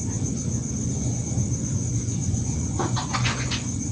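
Crickets trilling steadily, a high-pitched pulsing trill, with a few faint ticks about three seconds in.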